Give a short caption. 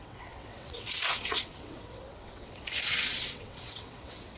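Short crunches and rustles of someone moving on dry leaf litter and handling a plastic syrup bucket.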